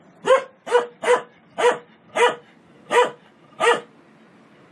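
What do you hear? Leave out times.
A dog barking at a front-loading washing machine.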